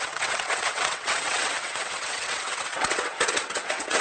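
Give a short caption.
Crushed aluminum cans clattering down onto a concrete floor and onto each other as a pile builds.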